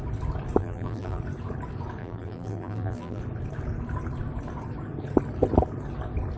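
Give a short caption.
Small tabletop cement waterfall fountain running: thin streams of water trickling from little spouts and dripping into the pots below, a steady faint trickle with a low hum underneath.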